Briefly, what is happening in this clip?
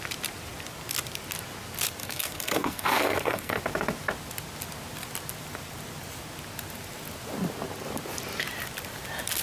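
A thin balloon envelope crinkling and rustling as it is handled.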